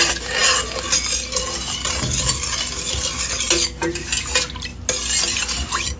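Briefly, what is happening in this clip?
Metal ladle stirring coconut milk in a stainless steel pot: the liquid swishes as the ladle scrapes and clinks against the sides and bottom, with a few brief breaks.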